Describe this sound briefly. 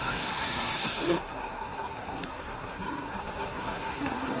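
Underwater ambience picked up through a camera housing: a steady crackling hiss.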